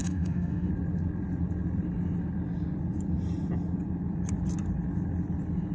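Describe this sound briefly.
Steady low rumble of an idling vehicle engine, with a few short sharp clicks and snips of kitchen shears cutting through quail legs.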